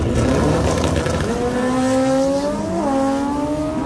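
Drag racing car accelerating hard down the strip, its engine note climbing steadily, then dipping and recovering at a gear shift about three seconds in. Before that there is a heavy low rumble.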